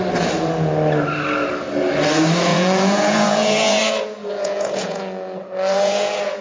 14 speeding up & down race car
moving to screech speeding car
automobile, car, race-car, screeching, tires, vroom